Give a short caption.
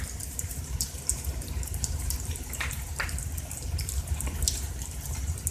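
Rain dripping during a storm: irregular drip ticks, a few louder ones, over a steady low background noise.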